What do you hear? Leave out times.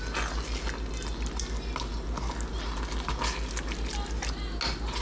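Wooden spoon stirring a thick ground-beef and tomato sauce sloppy joe mixture in a large aluminium pot.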